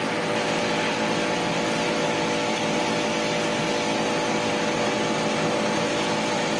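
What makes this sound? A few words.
pressure washer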